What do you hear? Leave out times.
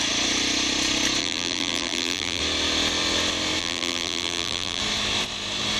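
Honda NX250's single-cylinder four-stroke engine running under way on a dirt trail, its note rising and falling repeatedly with throttle and gear changes, over a steady rush of wind and tyre noise.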